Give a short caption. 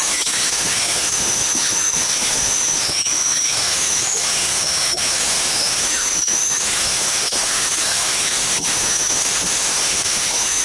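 Corded electric orbital sheet sander running steadily as it sands a wooden board.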